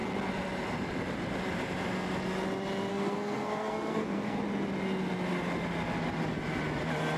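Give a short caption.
2004 Yamaha R1's inline-four engine running steadily under way, its pitch easing off and picking up gently with the throttle through the bends, over a rush of wind and road noise.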